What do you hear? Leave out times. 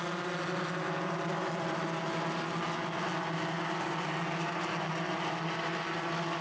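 A large pack of Spec Racer Ford Gen3 race cars running on track, dozens of Ford four-cylinder engines heard at once as a loud, continuous din, their many pitches overlapping and slowly rising and falling as the cars accelerate and pass.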